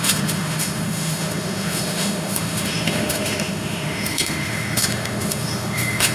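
Dried red chillies being broken by hand and their stems snapped off: light crackling of the dry pods with scattered small clicks, the sharpest about four seconds in.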